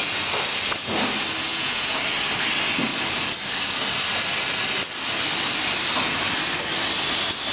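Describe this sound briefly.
Shrink-wrapping machine running: a steady, loud airy hiss from the heat-shrink tunnel's hot-air blower.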